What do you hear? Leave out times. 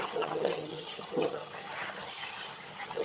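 Indistinct voices of people talking in the background.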